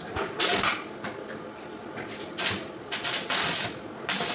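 Electric arc welding on a stainless-steel square-pipe railing joint: the arc crackles and sizzles in about five short bursts with brief pauses between them, as tack welds are struck.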